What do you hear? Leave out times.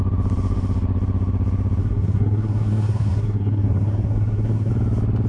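Honda Transalp 600 V-twin engine running at low, fairly steady revs while the bike is ridden slowly off-road, the pitch rising and falling gently with the throttle. Occasional light clicks and scrapes sound over it.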